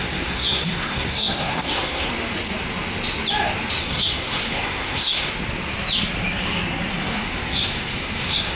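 A bird repeating a short, high, falling chirp, about eight times at irregular spacing, with a few faint clicks in between.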